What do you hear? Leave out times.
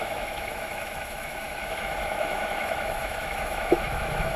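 Underwater ambience picked up by a camera below the surface: a steady muffled hum and water noise, with a few faint clicks.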